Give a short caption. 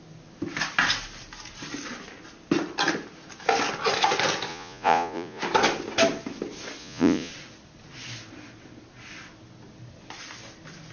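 Unboxing handling sounds.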